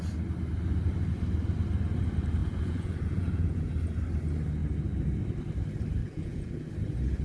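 Kubota DC-105X combine harvester running steadily while cutting rice, a continuous low rumble with a brief dip about six seconds in.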